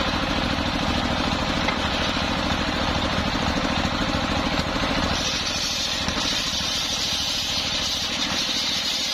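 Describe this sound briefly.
Homemade belt-driven circular saw bench ripping a coconut-palm log into boards, its stationary engine running steadily.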